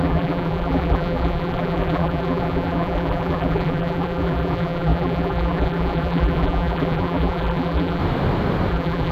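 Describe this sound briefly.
Steady rush of river water spilling below a lock and dam, an even roar without breaks.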